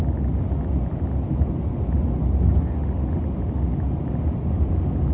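Car driving along a road, heard from inside the cabin: a steady low rumble of tyre and engine noise.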